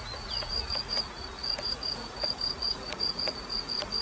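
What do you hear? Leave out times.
Honeybees buzzing as they fly in and out of a wooden Warré hive's entrance, over a rapid, steady high-pitched chirping that breaks off briefly a few times.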